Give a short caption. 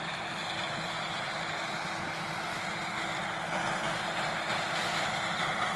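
New Holland TF46 combine harvester running and harvesting corn with its Capello corn header.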